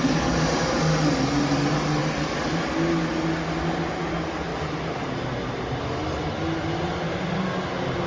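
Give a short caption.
Green John Deere pulling tractor's engine running hard under full load as it drags a weight-transfer sled down the track.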